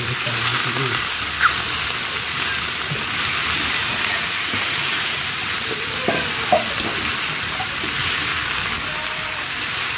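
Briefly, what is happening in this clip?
Carrots and napa cabbage sizzling in hot oil in an aluminium wok, stirred constantly with a metal spatula that scrapes and taps the pan.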